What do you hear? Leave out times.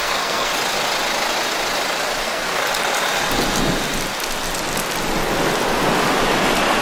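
Road traffic going by: vehicles pass on a street.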